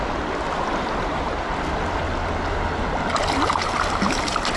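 Stream water running steadily over a shallow riffle; from about three seconds in, sharp splashes and clicks as a hooked trout thrashes at the surface while being played in.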